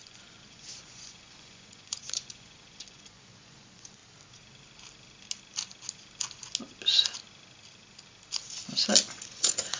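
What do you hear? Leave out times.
Small scissors making quiet, scattered snips through thin paper, with long pauses between cuts.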